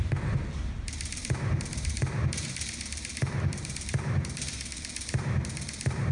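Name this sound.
music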